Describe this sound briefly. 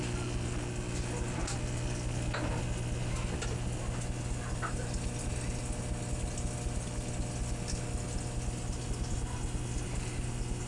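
Aquarium hang-on-back filter and powerhead running: a steady low electric hum over a hiss of moving water.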